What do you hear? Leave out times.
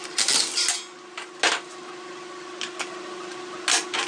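Sharp metallic clinks and clatters of steel bolts and hand tools on a steel workbench, about five separate knocks spread irregularly, over a faint steady hum.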